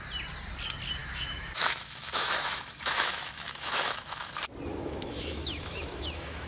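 Footsteps crunching through dry fallen leaves, a run of loud crunches in the middle. Birds chirp briefly before and after.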